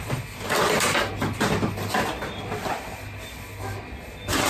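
A plastic fabric-softener bottle set down on a counter with a clatter of knocks about a second in, then a few lighter taps. Near the end a plastic packet crinkles as it is picked up.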